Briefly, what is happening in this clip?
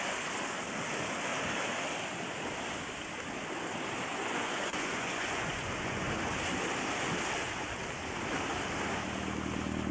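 Sea water rushing past the hull of a heavy wooden ketch under way.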